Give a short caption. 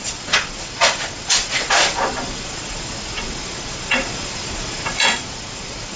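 Light metal clicks and knocks as aluminium parts of a CNC router frame are handled and shifted.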